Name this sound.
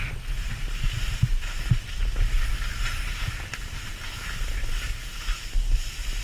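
skis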